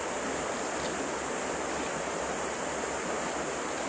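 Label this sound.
rushing noise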